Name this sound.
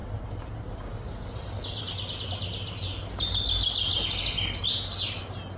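bird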